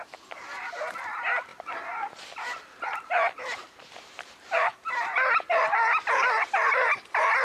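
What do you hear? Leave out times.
A pack of hunting hounds baying in chorus, a rapid overlapping run of cries.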